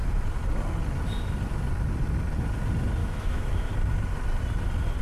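Motorcycle riding at low speed in traffic, heard from the rider's own microphone: a steady, dense low rumble of engine and road noise with a faint thin whine above it.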